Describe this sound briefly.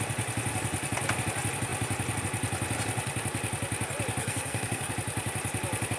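Small motorcycle engines running at low revs with a steady, rapid putter as the bikes creep along.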